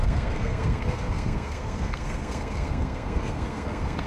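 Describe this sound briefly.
Wind buffeting the microphone: a gusty low rumble that rises and falls, with some short bumps.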